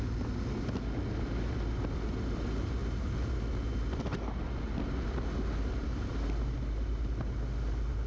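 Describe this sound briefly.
Motorcycle cruising at road speed, heard from a camera mounted low by the front wheel: a steady, loud rush of wind and tyre noise with the engine running underneath.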